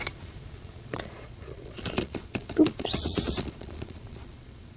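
Small plastic clicks and taps as a squeeze bottle of white glue is handled, then a short hiss a little past three seconds in as glue is squeezed out onto a clear plastic lid.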